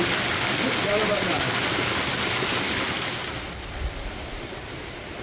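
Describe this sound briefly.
Waterfall.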